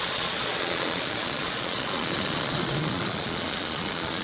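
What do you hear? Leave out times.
An engine running steadily under a loud, even rush of machinery noise.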